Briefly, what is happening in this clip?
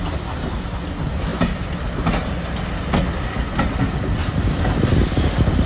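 Passenger train rolling past on a heritage line, its coach wheels clicking over the rail joints above a steady low rumble.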